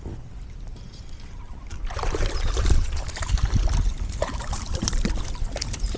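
Water splashing and dripping, starting about two seconds in and thick with small splashy ticks, as a hooked crappie is brought to the side of a kayak.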